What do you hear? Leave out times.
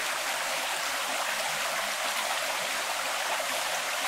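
Forest stream running steadily over rocks, an even, unbroken rush of water with no low rumble.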